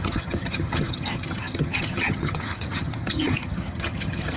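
Small dogs scuffling at close range. One gives a few short whines that fall in pitch, the clearest about three and a half seconds in, over scattered clicks and rustles of claws and fur against a hand.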